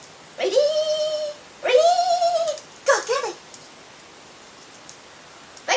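A cat meowing three times, two drawn-out meows and then a shorter, broken one.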